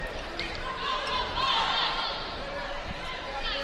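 Volleyball rally heard faintly on the court: the ball being struck, with short high squeaks of players' shoes on the hardwood floor over a low arena crowd.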